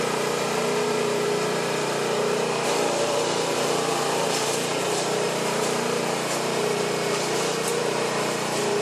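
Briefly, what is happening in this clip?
Bearcat SC3305 chipper-shredder's small OHV petrol engine running steadily and loud while branches are fed in and chipped.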